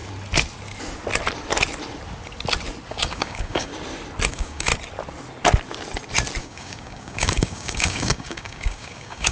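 Long-handled hedge shears cutting into mugo pine candles and branches: an irregular series of sharp snips as the blades close, often two in quick succession.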